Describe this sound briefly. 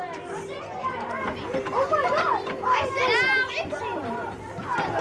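Children's voices: several kids chattering, calling and squealing at play.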